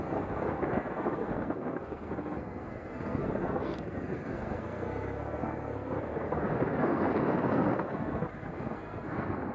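Wind buffeting the microphone on a moving BMW touring motorcycle, with the bike's engine running underneath; the engine hum comes through more clearly a little past the middle.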